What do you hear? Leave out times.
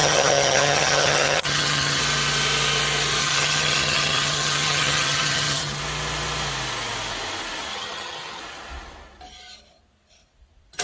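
Belt grinder running, its abrasive belt grinding a steel knife blank cut from an old circular saw blade: a steady motor hum under a loud grinding hiss.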